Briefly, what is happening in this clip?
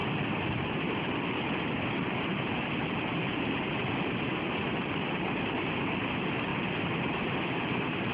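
Steady rush of a mountain river's white water, an even hiss.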